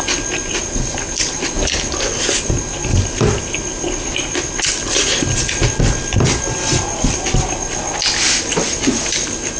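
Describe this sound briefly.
Close-up chewing and wet lip-smacking of a person eating rice, fried egg and dal by hand, with many small mouth clicks.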